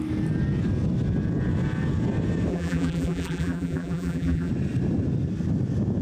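Snowmobile engine running hard at speed, growing louder about half a second in as the sled comes close.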